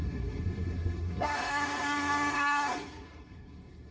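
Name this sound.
train horn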